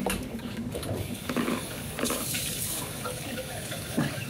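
Kitchen tap running into a sink, faint and steady, with a few short crunches of hard corn-kernel snacks being bitten.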